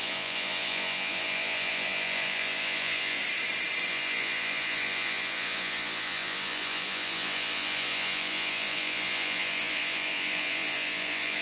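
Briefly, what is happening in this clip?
Vertical band saw with a half-inch bi-metal variable-tooth blade cutting 3/16-inch 5052-H32 aluminium plate.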